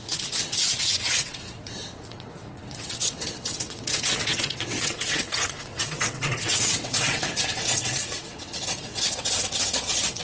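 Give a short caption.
Foil wrapper of a block of cream cheese being torn and peeled open, crinkling in irregular bursts.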